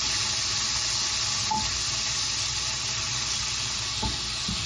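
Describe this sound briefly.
Frozen tater tots frying in hot rendered pancetta fat, avocado oil and butter: a steady, even sizzle, lively from the water the frozen tots bring into the oil. A few faint short ticks come through it.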